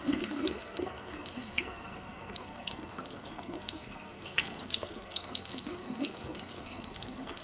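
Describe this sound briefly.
Tap water running in a steady stream into a ceramic bathroom sink, splashing and spattering.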